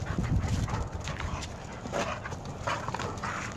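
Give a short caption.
Bully-breed dogs play-fighting on concrete: paws scuffling and claws clicking in many short taps, with panting.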